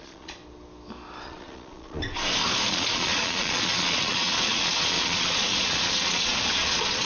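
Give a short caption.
Bathroom sink tap running into the basin.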